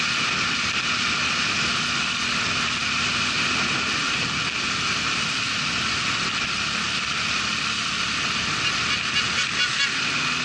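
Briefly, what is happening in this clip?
Motorcycle riding, heard from a camera mounted on the bike: steady wind and road noise over the engine.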